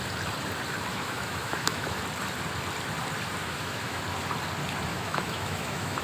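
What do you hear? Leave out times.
Steady running and splashing water of a koi pond, with a few faint clicks.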